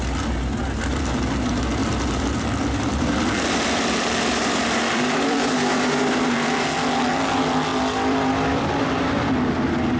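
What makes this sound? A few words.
race car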